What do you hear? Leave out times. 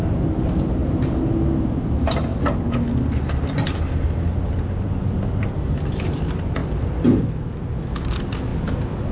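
Motorcycle on the move: a steady low rumble with a faint engine note above it, and a few sharp clicks and rattles.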